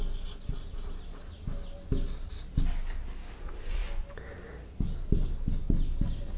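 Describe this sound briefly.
Marker pen writing on a whiteboard: a run of short, irregular strokes.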